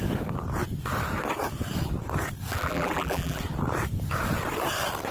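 Ice skate blades scraping and gliding over frozen pond ice in repeated strokes, with brief breaks between strides.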